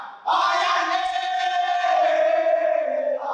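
Saman dancers' voices chanting loudly in unison: a short call, a brief break, then one long held call that stops near the end, followed by another short call.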